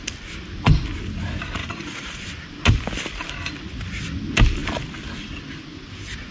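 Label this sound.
mattock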